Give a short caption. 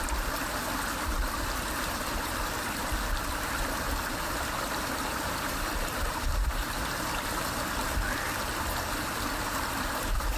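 Small mountain creek trickling and babbling over rocks: a steady rush of water, with irregular low rumbles on the microphone.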